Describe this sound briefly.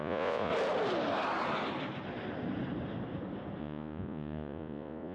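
A flight of F-15C Eagle fighter jets making low passes, their twin F100 turbofan engines loud throughout.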